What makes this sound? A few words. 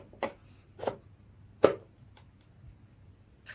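RC tank model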